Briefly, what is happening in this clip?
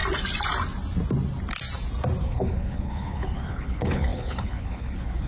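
Water sloshing and splashing in a washbasin as a baby monkey sitting in it is washed and scrubbed by hand, with many short splashes and knocks scattered over a steady low hum.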